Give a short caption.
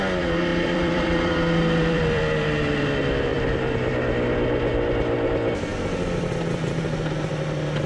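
Yamaha RD350's two-stroke parallel-twin engine under way, its pitch climbing and dropping back several times as it is revved through gear changes and eased off. Underneath is a low rush of wind on the microphone. The freshly fitted clutch kit with stiffer springs is pulling without slipping.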